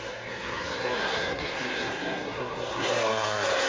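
Ducati Panigale V4 R's V4 engine running hard as the bike travels along a race track, a smooth multi-toned engine note that grows louder about three seconds in as the bike draws nearer.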